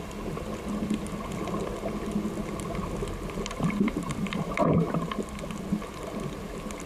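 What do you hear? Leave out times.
Underwater ambience picked up by the diver's camera along a rocky reef: a steady low hiss scattered with many small sharp clicks and crackles, and four louder muffled bumps from the diver's own movement.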